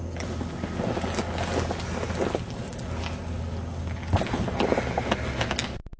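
Handling noise from a handheld camera: irregular crackling, rustling and clicks over a steady low hum as the camera is moved around. About five and a half seconds in, the sound breaks into a fast, even stutter.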